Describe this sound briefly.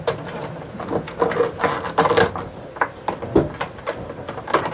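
Irregular clicks, taps and knocks of hands handling the body and base trim of a Hoover Junior 1346A vacuum cleaner while the trim is fitted.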